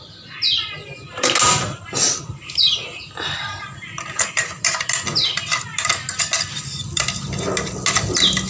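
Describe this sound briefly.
A spoon clinks and scrapes against a blender jar and an aluminium wok as blended chilli paste is scraped into hot oil.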